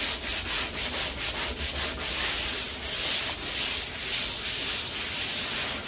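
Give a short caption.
Hand sanding of cured body filler on a car's quarter panel with sandpaper on a long sanding block.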